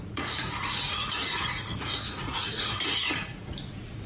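Metal spoon stirring a thin liquid lemon-gelatin mixture in a small stainless-steel saucepan, scraping against the pan several times, then going quieter near the end.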